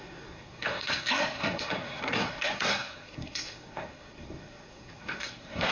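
Plastic clicks and scrapes from the paper tray of an HP Envy Photo 7155 printer: the paper-width guides are slid and set, and the tray is pushed back into the printer near the end, the loudest sound.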